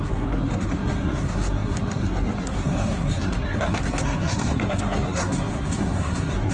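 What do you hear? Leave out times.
Husky puppies play-fighting and scuffling on paving tiles.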